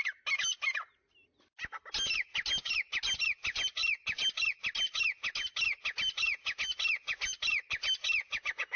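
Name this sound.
francolin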